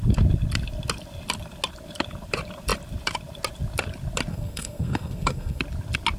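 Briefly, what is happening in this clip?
A pestle pounding cooked meat, potato and beans for abgoosht on a paper plate.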